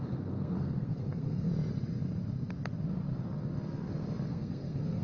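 Trail motorcycle engine running steadily, with one sharp click near the middle.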